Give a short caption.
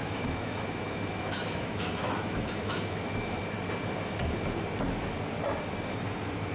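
A CMBP bakery dough sheeter running with a steady hum and thin whine, with scattered knocks and thuds as laminated croissant dough is handled and folded on its belt.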